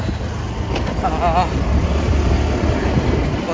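Steady low rumble of wind buffeting the microphone and road and traffic noise, heard while riding on a two-wheeler along a street. A brief wavering voice-like sound comes about one and a half seconds in.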